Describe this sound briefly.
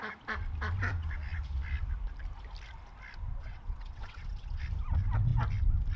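Ducks calling and dabbling around a shallow plastic kiddie pool, with scattered short quacks and splashes throughout.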